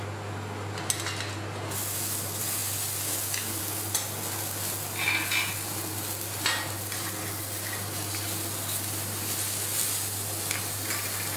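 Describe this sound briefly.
Metal teppanyaki spatulas scraping and clicking on a steel griddle while working coarse salt, over a steady sizzling hiss.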